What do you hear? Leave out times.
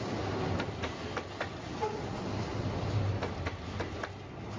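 Double-stack container train's wagons rolling past close by, a steady rumble with the wheels clicking and clattering over the rail joints.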